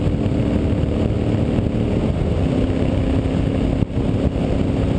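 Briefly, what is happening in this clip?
Carburetted Honda Varadero 1000 V-twin engine running on the move, with steady wind rush over the microphone. Its pitch climbs gently a few times as the bike accelerates.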